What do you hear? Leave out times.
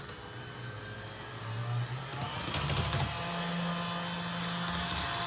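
Walthers Trainline GP15-1 HO-scale model diesel locomotive running at full throttle. Its electric motor whirs with a whine that rises in pitch as it speeds up, with sharp clicks from the wheels on the track, and it gets louder as it comes closer.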